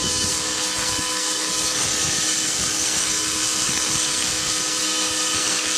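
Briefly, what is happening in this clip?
Align T-Rex 700 radio-controlled helicopter running under load as it lifts a towed model jet glider: a steady whine of motor and rotor holding several even tones, with irregular wind rumble on the microphone.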